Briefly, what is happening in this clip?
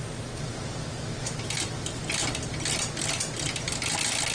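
Furrier's fur-sewing machine with two horizontal feed discs running on mink fur: its motor hums steadily.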